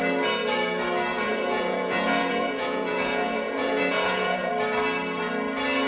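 Church bells ringing, struck again and again at a steady pace, with the tones ringing on and overlapping.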